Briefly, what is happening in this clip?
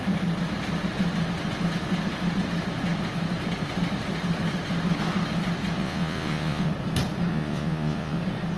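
Diesel railcar's engine idling steadily after starting, a constant low drone.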